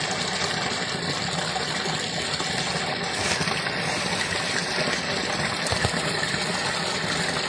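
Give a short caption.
Shallow forest stream trickling steadily through fallen leaves and around a log.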